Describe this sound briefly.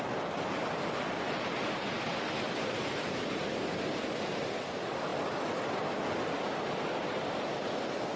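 Heavy shorebreak waves breaking and washing up the beach, a steady rushing surf noise that swells and eases slightly as sets come through.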